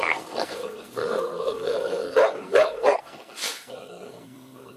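Central Asian Shepherd (alabai) puppies growling continuously as they wrestle. Three loud, sharp sounds come in quick succession about two and a half seconds in, and the growling fades to a softer grumble near the end.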